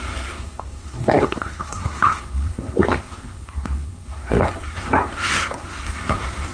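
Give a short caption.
Slate pencil being crunched and chewed.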